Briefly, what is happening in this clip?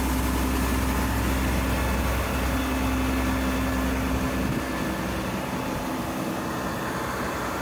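International DT-466 turbo diesel running steadily at pump speed, driving the Hale fire pump.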